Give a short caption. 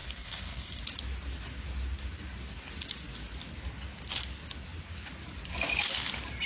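Dry leaf litter rustling and crackling as hands dig into the forest floor and pull up mushrooms.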